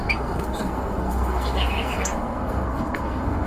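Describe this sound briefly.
Caged pet birds chirping in short, scattered calls.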